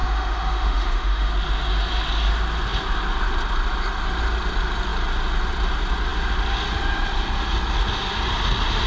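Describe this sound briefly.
Racing go-kart engine running under way, its pitch rising and falling through the corners, with other karts close by. Heavy wind buffeting on the helmet-mounted microphone runs under it.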